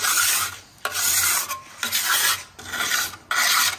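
Flat hand file scraping along a chainsaw bar's rails, five long strokes at about one a second. The file is taking down spread, rolled-over metal on the worn rails to dress them back to one flat plane.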